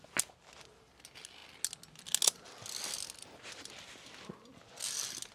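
A few faint, scattered clicks and metallic clinks of via ferrata gear, carabiners and karabiner-clad lanyards against the steel safety cable, with soft rustling in between.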